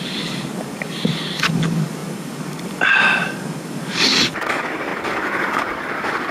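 A man drinking from a bottle, then a sharp breath and a sniff about three and four seconds in, followed by a faint steady hiss.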